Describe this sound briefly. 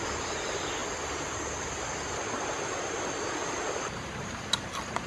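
Steady high-pitched drone of a wild insect chorus over an even background hiss.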